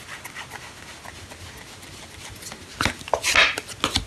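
Tarot card being handled over a wooden table: faint ticks, then a few sharp clicks from about three seconds in, the loudest a snap about three and a half seconds in followed by a brief papery rustle, as a card is drawn from the deck and turned.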